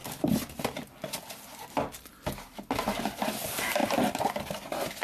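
Cardboard box and packaging being handled during an unboxing: irregular taps, knocks and rustles of cardboard, paper and a plastic wrapping bag, busier in the second half.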